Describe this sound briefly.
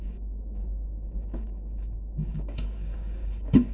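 Scattered clicks and clinks of hard objects being handled: a laminating machine's chamber door is opened and a phone screen is handled.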